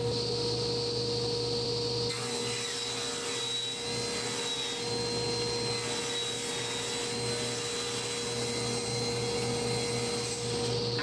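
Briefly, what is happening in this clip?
Table saw running steadily, its spinning blade ripping walnut boards lengthwise: a constant motor and blade hum under the hiss of the cut.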